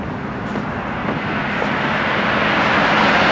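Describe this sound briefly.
A car passing on the adjacent road.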